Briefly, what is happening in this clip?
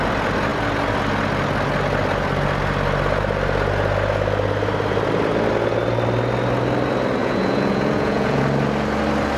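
Diesel engines of heavy trucks (flatbed tow trucks, a dump truck and heavy wreckers) running as they drive slowly past one after another.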